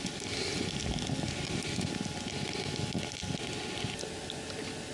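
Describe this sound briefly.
Wax burner's open flames crackling under a cook pot of curry and rice, with many scattered small crackles over a light hiss.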